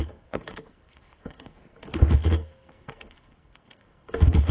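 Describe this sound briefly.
Honda TRX450R quad's single-cylinder four-stroke engine revved in six short bursts of throttle.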